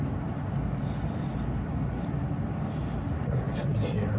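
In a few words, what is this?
micrometer ratchet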